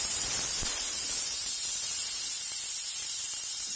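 Chicken pieces sizzling steadily in a little hot oil with garlic in a wok as they are stirred with a wooden spatula; one sharp knock about half a second in.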